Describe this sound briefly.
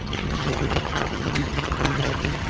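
Water splashing and rushing as a surfer paddles a longboard through whitewater, heard from a camera mounted on the board, with wind buffeting the microphone as a low rumble. Irregular short splashes from the arm strokes sound through the wash.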